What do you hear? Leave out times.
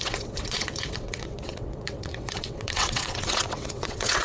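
Wrapper of a trading card pack being torn open and crinkled by hand: a run of small crackles.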